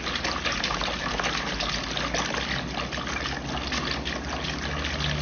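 Wire whisk stirring dry yeast into warm milk in a bowl. The milk sloshes steadily, with many small quick ticks.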